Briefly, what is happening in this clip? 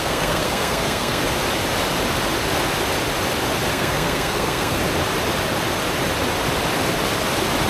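Fast river rapids rushing and churning over boulders: a loud, steady rush of water.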